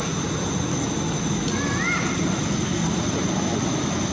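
Steady high-pitched insect drone over a low rumbling outdoor background, with one short rising-and-falling squeak about two seconds in.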